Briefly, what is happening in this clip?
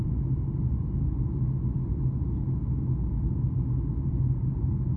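Steady low drone inside the cabin of a Boeing 737-800 on descent, heard from a window seat over the wing: the noise of its CFM56-7B engines and the airflow, even and unbroken.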